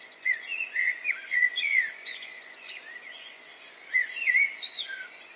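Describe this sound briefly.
Songbirds singing at dawn.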